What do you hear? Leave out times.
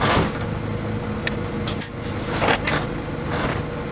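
Electrical surge-test bench.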